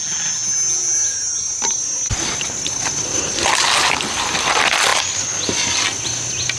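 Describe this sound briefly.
Insects chirring steadily at a high pitch.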